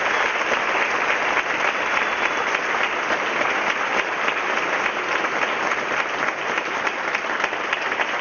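Theatre audience applauding steadily with dense clapping.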